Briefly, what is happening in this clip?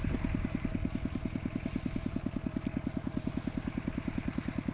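Farm tractor engine running steadily with an even, rapid beat.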